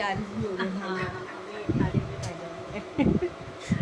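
People talking indistinctly in a room over a steady buzzing hum.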